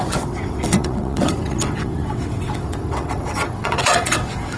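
Metal ammo can being opened: its latch is worked with scattered clicks and scrapes, then one loud clank about four seconds in as the lid comes open.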